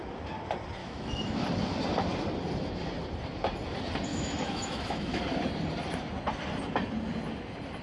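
Freight train of covered hopper cars rolling past close by: a steady rumble of steel wheels on the rails, with sharp clacks at the rail joints every second or two. The sound eases as the last car goes by near the end.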